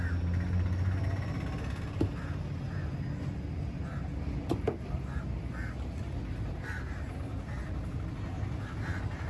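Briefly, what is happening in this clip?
A heavy curved cleaver chopping through tuna on a wooden block.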